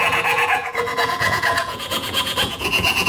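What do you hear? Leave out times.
Magic Saw hand saw's thin rod blade rasping through a wooden board in quick back-and-forth strokes, cutting a curved line.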